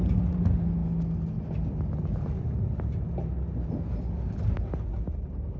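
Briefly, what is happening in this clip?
Route bus engine and road noise heard from inside the passenger cabin.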